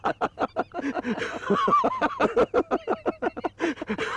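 Men laughing loudly in a fast run of repeated 'ha-ha' pulses, several a second, with no break.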